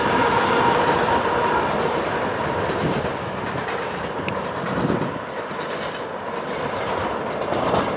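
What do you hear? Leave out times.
Freight train going by and moving away: the rear GE AC4400CW locomotive passes with a steady whine over its rumble.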